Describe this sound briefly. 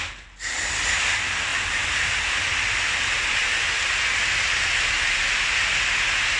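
Märklin H0 model trains running on metal track.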